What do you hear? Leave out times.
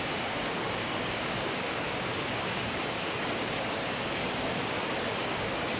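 Fast-flowing river rapids.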